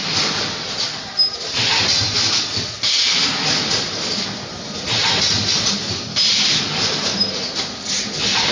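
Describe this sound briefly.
Vertical pouch packing machine running in its cycle.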